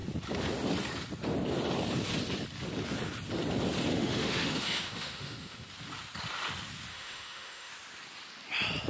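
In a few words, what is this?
wind noise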